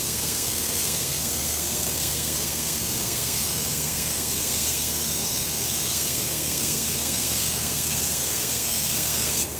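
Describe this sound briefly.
Air-powered gravity-feed paint spray gun spraying automotive paint onto a plastic bumper.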